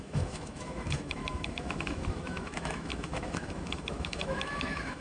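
Dwarf hamster making quick, irregular little clicks and ticks, several a second.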